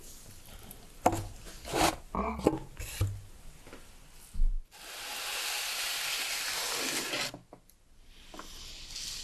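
Cardboard rubbing and scraping as a boxed pair of headphones is lifted out of a cardboard shipping box, with a string of scrapes and knocks, then one heavier thump about four seconds in. A steady hiss follows for a couple of seconds.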